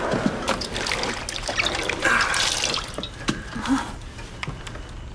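Water splashing and dripping in a washbasin as a wet cloth is handled over it, with irregular small splashes and drips and a louder splash about halfway through.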